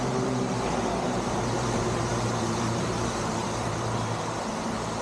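Road traffic noise with the steady low hum of a nearby motor vehicle's engine.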